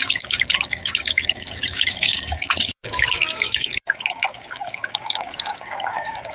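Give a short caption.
Water trickling and dripping over a miniature concrete waterfall, many small drips and splashes over a soft steady trickle.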